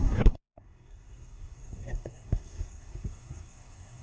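A voice over the boat's running noise for the first half-second, cut off suddenly, then quiet with a faint steady hiss and a few faint scattered taps and knocks about two to three seconds in.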